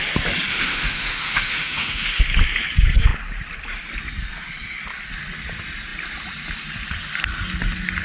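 Sea water churning and splashing as divers drop in off an outrigger boat, with a few low thumps about two and a half to three seconds in. Then small waves slosh and lap at the surface.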